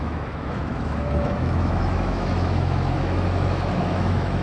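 Single-deck bus engine running with a steady low drone as the bus drives past and turns away.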